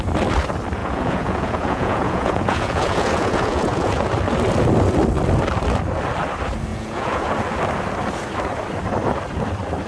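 Heavy wind buffeting on the microphone from a motorcycle ride at road speed, a steady low rumble, with a faint engine hum showing through now and then.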